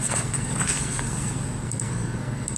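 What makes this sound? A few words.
computer mouse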